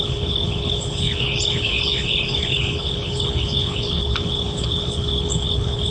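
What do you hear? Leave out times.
Night insect chorus: a steady high cricket trill.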